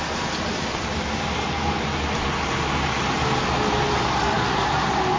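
Tram approaching and slowing for the stop: its motor whine falls slowly in pitch over the last couple of seconds, above a steady low rumble of traffic that grows a little louder.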